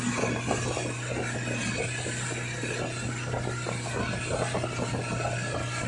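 Mercury four-stroke outboard motor running at a steady speed under load, a constant low drone, over the rush and splash of the churning wake.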